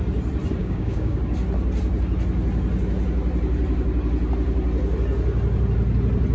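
LiAZ-677MB city bus's V8 engine running steadily, a little louder near the end.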